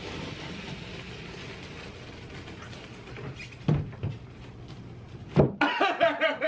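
Sticky paper tear-strip being peeled off the seal of a cardboard computer box, a steady ripping rasp, with two sharp snaps about four and nearly five and a half seconds in. Near the end a man lets out a loud, wavering yell.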